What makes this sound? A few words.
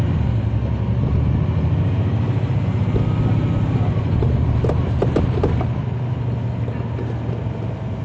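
bus engine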